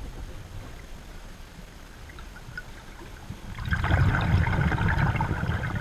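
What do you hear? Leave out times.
Scuba diver breathing through a regulator in a slow cycle.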